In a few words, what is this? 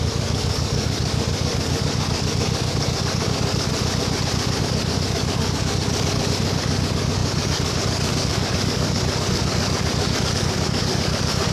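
boat engine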